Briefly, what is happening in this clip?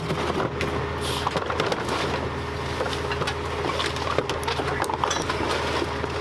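Peterbilt Heil rear-loader garbage truck's engine running steadily, with repeated knocks and clacks of plastic garbage cans being tipped and banged against the rear hopper.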